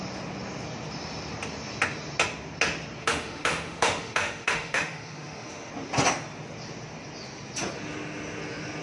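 Balance weight being hammered onto the rim of a truck/bus wheel on a wheel balancer: a run of about nine sharp metal taps, roughly three a second, followed about a second later by a single heavier thump.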